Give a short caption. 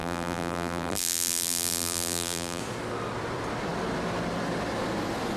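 Metro-North electric commuter train running close by, with steady rumble and motor hum.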